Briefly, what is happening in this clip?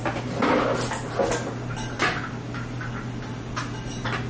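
Scattered light clicks, taps and knocks around a pot of freshly blended soup and its utensils, over a steady low hum. The sounds come at irregular moments, about a dozen in all.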